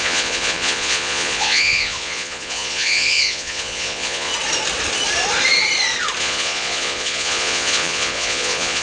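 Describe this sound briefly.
Heavy rain pouring down steadily, with about five short high calls rising and falling over it.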